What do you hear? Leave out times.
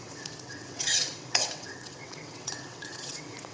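Metal ladle stirring a boiling vegetable curry in a large metal pot, scraping and clinking against the pot's side.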